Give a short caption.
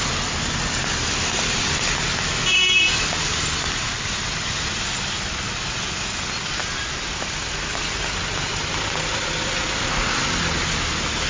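A steady hiss of drizzle, with a car passing on the wet road.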